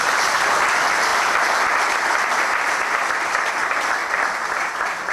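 Audience applauding, dense steady clapping that thins out near the end.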